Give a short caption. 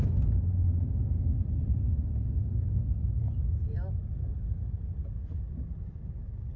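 Steady low rumble of road and engine noise inside a moving passenger van's cabin.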